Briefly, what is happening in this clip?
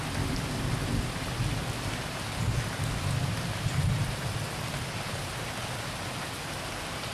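Steady rain.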